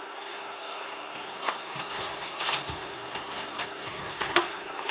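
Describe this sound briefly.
Rustling and irregular sharp knocks of the camera being handled close up.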